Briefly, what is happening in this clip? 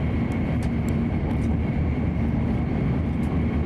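Hokuriku Shinkansen train running at speed, heard from inside the passenger cabin: a steady rumble of wheels on rail with a faint steady high whine above it.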